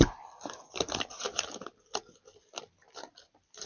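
A hand rummaging in a Doritos chip bag, the plastic bag crinkling and the chips rustling in quick, sharp crackles. The crackles are dense for about two seconds, then come more sparsely.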